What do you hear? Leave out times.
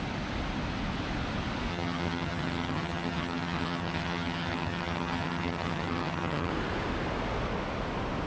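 Fast river water pouring over low concrete weirs in a concrete channel: a steady, loud rush of white water.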